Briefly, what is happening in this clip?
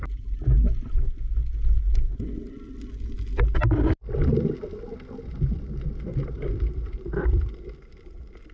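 Muffled underwater sound from a camera in a waterproof housing: a steady low rumble with gurgling water movement, broken by a handful of sharp clicks and knocks.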